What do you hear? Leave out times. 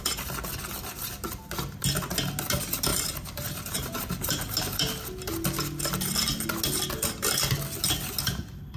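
Wire balloon whisk beating a thick pudding mixture in a stainless steel saucepan.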